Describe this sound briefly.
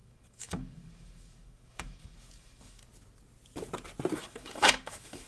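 Trading cards and card boxes handled on a tabletop: a couple of single light knocks.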